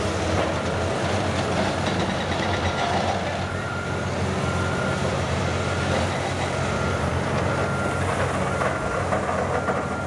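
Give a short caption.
Caterpillar excavators and a wheel loader running their diesel engines during concrete demolition, with the clatter of breaking concrete.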